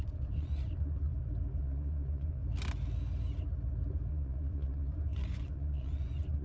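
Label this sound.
truck engine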